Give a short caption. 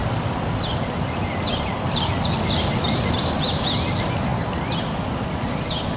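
Outdoor ambience with wild birds.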